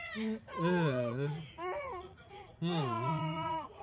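A three-to-four-month-old baby cooing in long, drawn-out, pitch-bending vocal sounds. A lower adult voice answers her with short hums.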